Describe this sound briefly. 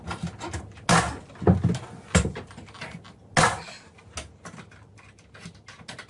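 Pneumatic trim nailer shooting nails through pine face trim into closet shelving.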